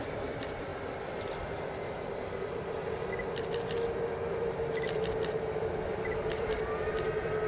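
Airbus A321neo's turbofan engines running as the jet rolls along the runway: a steady jet roar with a droning whine that grows louder through the second half, joined near the end by a higher whine rising slightly in pitch.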